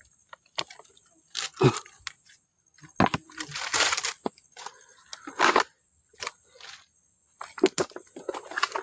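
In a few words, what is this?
twigs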